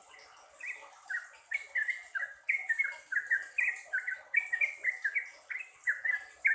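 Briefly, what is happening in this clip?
Yellow-vented bulbul singing.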